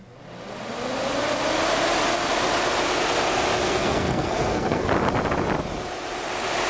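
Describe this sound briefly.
Clicks and knocks of handling and plugging in a cord.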